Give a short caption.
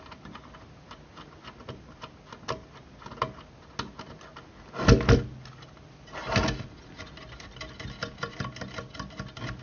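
Scattered clicks, taps and knocks of hands handling an ATX power supply's metal case and small plastic parts on a workbench.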